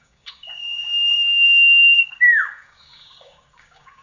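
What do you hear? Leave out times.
Common iora singing.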